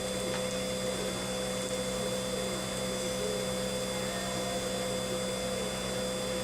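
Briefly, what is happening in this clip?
Precision Profiler film thickness gauge running, its drive feeding a strip of plastic film through the measuring head with a steady hum of a few fixed tones.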